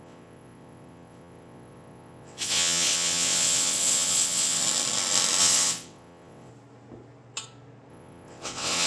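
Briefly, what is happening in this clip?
Wire-feed (MIG) welder arc crackling as beads are laid on steel, in four runs separated by short pauses.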